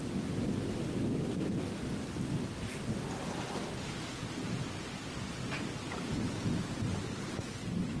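Steady rain with a low rumble of thunder rolling and slowly dying away. A few sharp taps of drops sound in the last few seconds.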